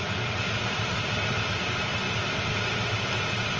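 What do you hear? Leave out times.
Steady, even hiss of room noise with a low hum underneath, like a fan running, and a few faint ticks.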